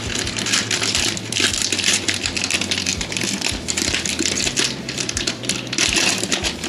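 Plastic wrapper of a trading-card pack crinkling as it is torn and peeled open by hand, in irregular crackly bursts that are loudest near the end.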